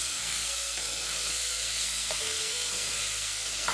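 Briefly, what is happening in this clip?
Chopped bacon sizzling as it fries in a stainless steel pot, rendering its fat while it browns. A wooden spatula stirs and scrapes it.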